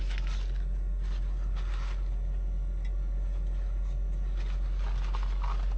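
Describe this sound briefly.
Steady low drone with scattered clicks and crackles over it.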